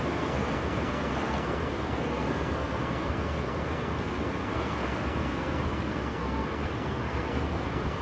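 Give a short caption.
Diesel engines of a Hitachi tracked excavator and an articulated dump truck running steadily, blended with the wash of surf, with a faint tone that comes and goes.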